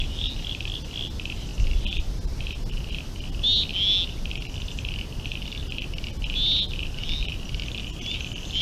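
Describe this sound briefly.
A chorus of small frogs, their short, high chirping calls overlapping without a break, over a soft low rumble.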